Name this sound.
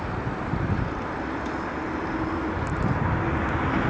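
vehicle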